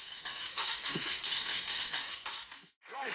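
Studio audience applauding, a dense stream of claps that cuts off abruptly about two and a half seconds in and resumes a moment later under a man's voice.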